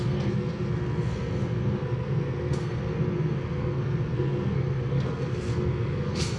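A steady low mechanical hum, with a few short knocks and scrapes of a ladle stirring in a large stainless steel cooking pot.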